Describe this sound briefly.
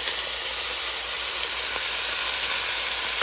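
Chicken legs and chopped bacon sizzling steadily as they sear in hot olive oil and butter, with a few faint ticks over the top.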